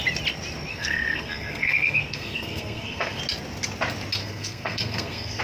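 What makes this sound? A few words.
songbird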